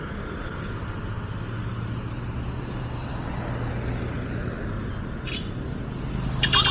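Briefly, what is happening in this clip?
Steady hum of road traffic on a city main road.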